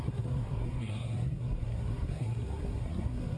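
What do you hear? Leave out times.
Car driving at a steady speed, heard from inside the cabin: a steady low engine and road rumble.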